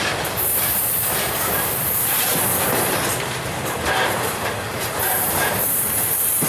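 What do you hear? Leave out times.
Intermodal freight train cars rolling past at speed, with steel wheels clattering over the rails in steady clicks.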